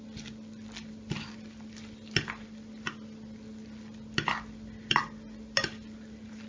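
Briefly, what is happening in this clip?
Metal spoon and fork tossing dressed lettuce in a glass bowl: irregular clinks and scrapes of the utensils against the glass, some louder than others, over a steady low hum.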